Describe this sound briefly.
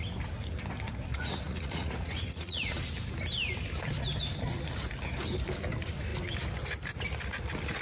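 Several cats eating wet cat food from plastic trays close up: a steady run of small smacking and chewing clicks.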